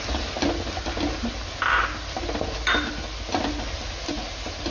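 Stirring shallots and coconut pieces frying in a pan: scattered light clicks and scrapes of the utensil on the pan, with a short louder scrape about two seconds in and another about three seconds in.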